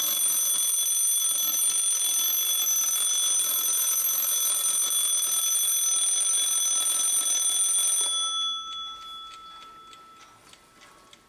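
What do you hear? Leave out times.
Antique Junghans alarm clock's top-mounted bell ringing steadily and loudly as the alarm runs.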